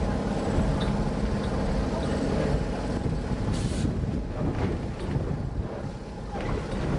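Vintage wooden electric tram running along street track, heard on board: a steady rumble of wheels on the rails with knocks and rattles from the car body. A short hiss sounds about three and a half seconds in.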